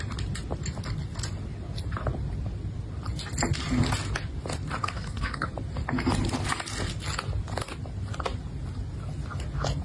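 A cat crunching dry kibble, a quick irregular run of sharp crunches as it chews.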